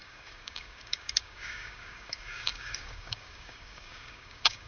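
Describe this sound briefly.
Climbing gear being handled: rope rustling and scattered sharp metal clicks from a Grigri belay device and carabiner.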